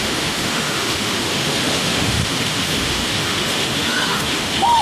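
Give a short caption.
Birds calling.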